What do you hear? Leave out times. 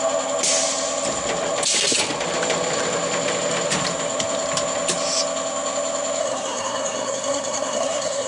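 Plastic-bottle extrusion blow moulding machine running with a steady mechanical hum.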